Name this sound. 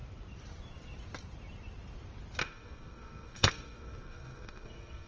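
outdoor ambience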